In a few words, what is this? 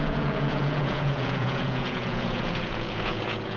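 propeller aircraft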